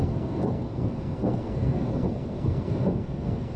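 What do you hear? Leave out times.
Steady rumble of a high-speed passenger train heard from inside the carriage while running at speed, with a dense patter of small knocks from the wheels on the rails and a faint steady hum.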